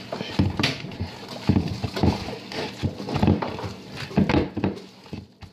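Hands kneading and squeezing a raw ground-meat meatloaf mixture in a wooden bowl: irregular squelches, about two a second, that die away near the end.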